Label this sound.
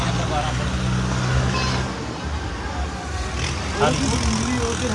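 motor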